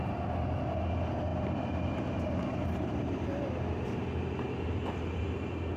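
Diesel locomotive of a passenger train running as the train rolls slowly into the station: a steady low engine rumble with a wash of rolling noise.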